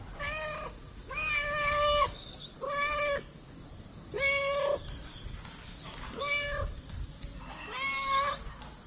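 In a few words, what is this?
cat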